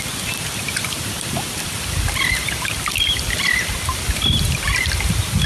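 Small waves lapping and sloshing against the boat close to the microphone, with an uneven low rumble. Short high chirps and a few clicks come in from about two seconds in.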